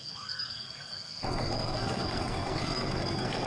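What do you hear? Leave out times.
Wild outdoor ambience: a steady high-pitched insect drone with a few faint short calls.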